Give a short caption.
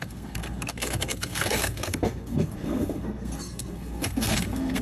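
Crinkly plastic wrappers on packaged ice creams rustling and crackling in irregular bursts as a hand rummages through them and pulls packs out.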